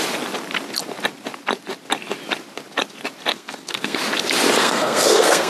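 A person chewing food close to a clip-on microphone: an irregular run of small crunchy clicks, a few a second, with a soft rustle near the end.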